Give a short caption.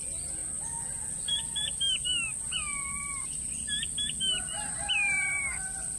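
Quail calling.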